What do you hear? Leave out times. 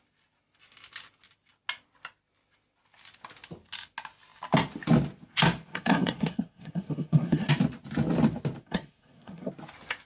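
Plastic casing of a steam iron being handled and taken apart with screwdrivers.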